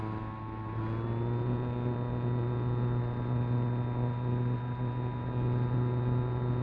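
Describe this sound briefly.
RC plane's motor and propeller running steadily as heard from the onboard camera.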